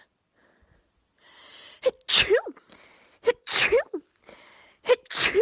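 A woman sneezing three times in quick succession during a sneezing fit, each sneeze preceded by a drawn-in breath and ending in a falling voiced tail.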